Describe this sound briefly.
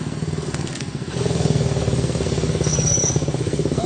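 Small motor scooter engines running in a jammed queue of motorbikes.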